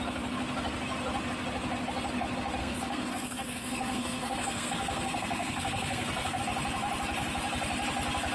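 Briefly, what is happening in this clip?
Homemade band sawmill running, its belt-driven engine chugging with a fast, even beat under the hiss of the band blade sawing a teak log.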